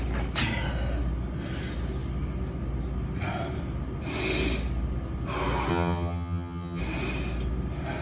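A man breathing hard after exercise: heavy, winded breaths in and out, about one a second.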